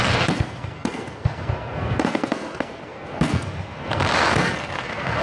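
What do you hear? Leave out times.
Aerial fireworks shells bursting: many sharp bangs, some in quick clusters, with a few longer stretches of hissing noise between them.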